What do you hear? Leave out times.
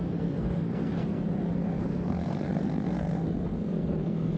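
Motorcycle engine running at a steady cruising speed, heard from aboard the moving bike. The drone holds one pitch throughout, with wind noise and road rush underneath.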